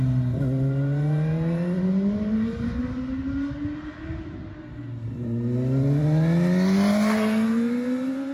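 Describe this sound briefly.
Suzuki GSX-S1000S Katana's inline-four engine running through a Yoshimura aftermarket exhaust, revving up and down as the motorcycle is ridden. The pitch swings up and down several times.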